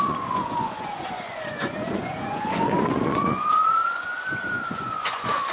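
Emergency vehicle siren wailing, its pitch sliding slowly down and then back up before it stops near the end. Under it runs a low gusty rumble, loudest about halfway through.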